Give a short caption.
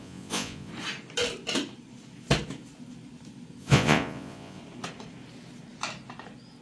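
Kitchenware being handled and set down on a stainless steel counter: a string of about eight clinks and knocks of cups, glasses and dishes.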